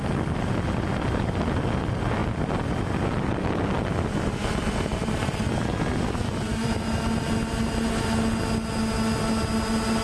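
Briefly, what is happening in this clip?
Camera drone's motors and propellers buzzing, heard through the camera it carries.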